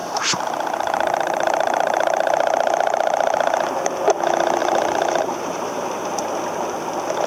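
Steady mechanical whirring with a fast, even pulse. There is a faint click about four seconds in.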